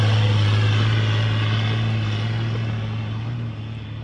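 A four-wheel-drive wagon's engine pulling uphill at a steady low drone, fading as it drives away up a steep gravel track.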